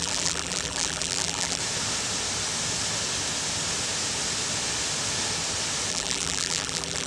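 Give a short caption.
Chitrakote Falls, a large waterfall, pouring into its plunge pool.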